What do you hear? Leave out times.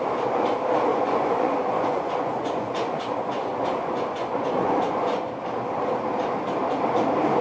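Fukuoka City Subway 1000N series train heard from inside the car while running, wheels clicking over rail joints.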